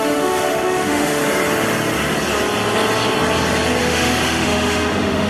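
Street traffic: motorcycles and cars passing close by with their engines running, and one vehicle sweeping past near the end.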